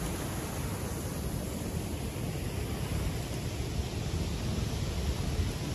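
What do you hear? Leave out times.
Steady rushing of waterfalls and churning white-water river, heaviest in a low rumble.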